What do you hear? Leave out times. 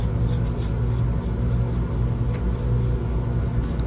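Wooden pencil scratching on paper in short, repeated strokes as lines are laid in, over a steady low hum.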